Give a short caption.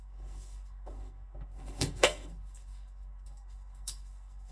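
A sealed cardboard card box being slit open with a folding knife and handled: scattered clicks, scrapes and knocks.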